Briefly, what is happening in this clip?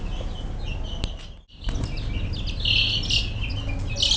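Baby chickens (chicks) peeping: a steady chorus of high, thin chirps.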